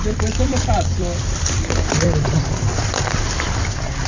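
Footsteps pushing through dense brush, with dry leaves and twigs crackling and snapping underfoot. The sharpest snaps come about two seconds in and again just after three seconds.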